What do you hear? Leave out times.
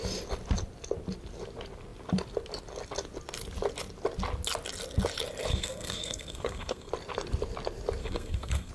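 Close-miked chewing and biting of crispy fried chicken with rice, eaten by hand: irregular crunches and clicks with short pauses.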